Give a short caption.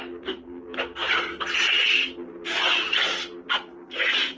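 Lightsaber sound board playing the Elder Wand sound font.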